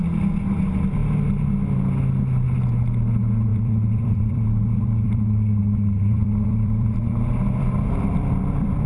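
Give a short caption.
Motorcycle engine running at road speed, its note rising and falling with the throttle.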